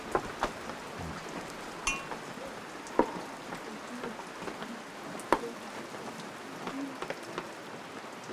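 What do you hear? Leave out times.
Steady rain falling.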